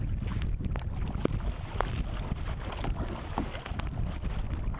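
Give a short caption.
Wind buffeting the kayak-mounted camera's microphone with a steady low rumble, and choppy sea water slapping and splashing against the kayak's bow in scattered sharp ticks.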